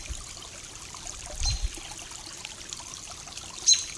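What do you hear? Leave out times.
Shallow rocky woodland creek trickling steadily.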